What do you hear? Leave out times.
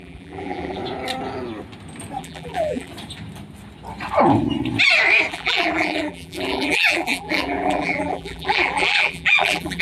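Pitbull puppy yapping and growling while the adult dog mouths it.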